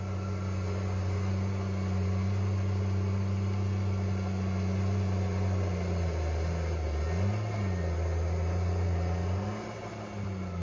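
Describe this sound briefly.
Crawler bulldozer's diesel engine running steadily while it pushes earth, roots and stumps with its blade. Its pitch dips and recovers several times as the load comes and goes.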